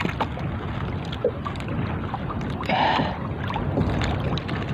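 Sea water lapping against a small wooden outrigger fishing boat, with light wind and faint ticks from hands handling the line and hook. There is one brief louder sound about three seconds in.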